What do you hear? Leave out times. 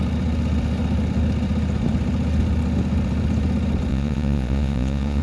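A boat's engine running steadily at an even speed.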